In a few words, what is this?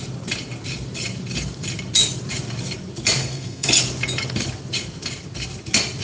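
metal utensils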